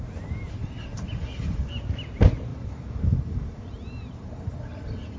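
Birds chirping in short rising-and-falling calls, with one sharp, loud crack about two seconds in and a duller thump a second later.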